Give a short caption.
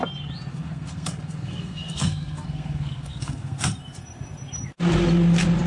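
Scattered metallic clicks and scrapes of a screwdriver working at the front end of a hammer drill being dismantled, over a steady low hum.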